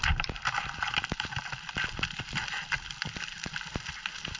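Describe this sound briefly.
Underwater sound on a coral reef.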